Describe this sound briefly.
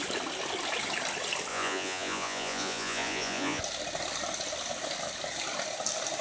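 Small waterfall: a stream of water pouring from a pipe spout and trickling down a rock face, splashing onto stones and into a puddle with a steady rush.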